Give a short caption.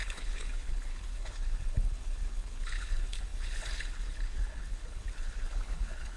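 Wind rumble on the microphone and water lapping against a small boat's hull.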